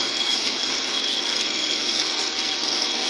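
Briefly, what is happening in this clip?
Ship's engine room with the large main marine diesel engine and its machinery running: a loud, steady din with a constant high whine over it.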